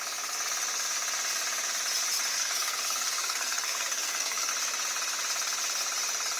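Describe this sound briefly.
Single-cylinder engine of a walk-behind hand tractor running loud and steady as the machine tills weedy soil.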